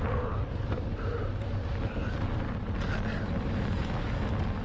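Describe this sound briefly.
Wind buffeting the microphone of a camera riding on a mountain bike at race speed, over tyre noise and scattered knocks and rattles from the bike on rough ground.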